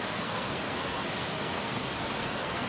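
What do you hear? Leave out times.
River water rushing steadily over a low rocky cascade, an even, unbroken white-water noise.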